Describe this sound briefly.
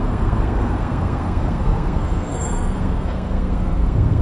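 Car being driven along a road: steady tyre and engine noise.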